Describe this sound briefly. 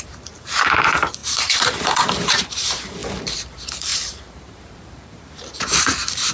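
Hands rubbing and pressing cardstock layers down onto a card, soft papery swishes with short pauses.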